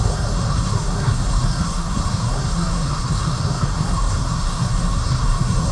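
A steady low machine hum.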